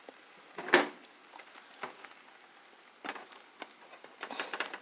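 Quesadilla frying quietly in a skillet on low heat, with one sharp knock about a second in and a run of small crackles and taps near the end as the filling is pushed back into the pan.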